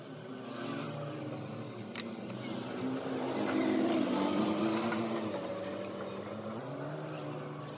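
A motor vehicle's engine, getting louder to a peak about halfway through and then fading, as a vehicle passes by.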